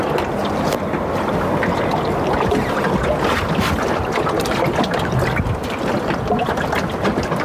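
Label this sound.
boat ambience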